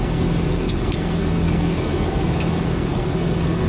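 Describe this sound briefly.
Steady drone of running machinery with a pulsing low hum.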